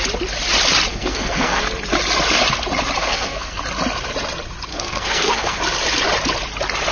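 Floodwater flowing across a flooded road, a steady rushing trickle of water that swells and eases.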